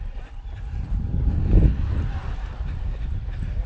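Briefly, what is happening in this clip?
A runner's footsteps on asphalt in a steady rhythm, with wind rumbling on the microphone of a handheld camera carried along at running pace.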